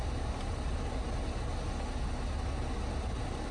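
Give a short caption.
Jeep Wrangler JK's 3.6-litre Pentastar V6 idling steadily, heard from inside the cabin as an even low rumble.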